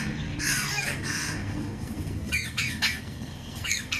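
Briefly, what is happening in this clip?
Alexandrine parakeet giving a run of short, harsh squawks and chattering calls.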